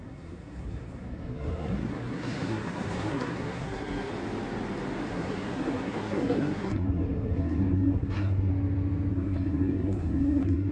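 SD85 diesel railcar's engine throttling up with a sudden deep rumble and a steady hum about six and a half seconds in, as the train pulls away from the platform. Before that, a rising hiss of noise.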